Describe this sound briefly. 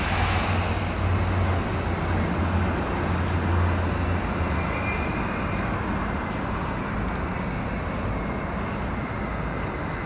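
Steady low rumble of distant motor traffic.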